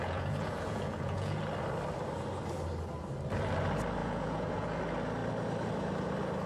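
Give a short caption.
Tatra 813 8x8 truck's diesel engine working under load as it climbs over rough mud ground, the revs rising and falling.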